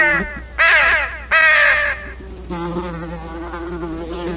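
A crow cawing three times, each caw harsh and falling in pitch, then a fly buzzing steadily; the sound cuts off abruptly just before the end.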